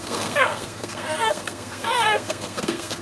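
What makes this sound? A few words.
puppy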